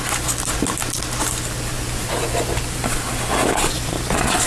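Soft rustling and small clicks of hands handling a trading-card box and the cards inside it, with a few sharper clicks about a second in and near the end, over a faint steady hum.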